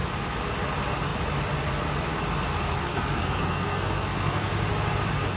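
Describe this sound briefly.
Mitsubishi Fuso Aero King double-decker bus driving along, heard from inside on the upper deck: a steady engine hum mixed with road and tyre noise.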